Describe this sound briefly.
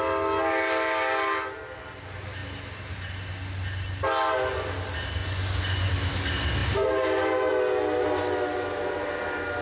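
Amtrak Coast Starlight's diesel locomotive sounding its horn as it approaches.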